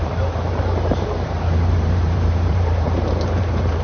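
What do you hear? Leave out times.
The engine of a small wooden passenger boat running under way, a steady low drone.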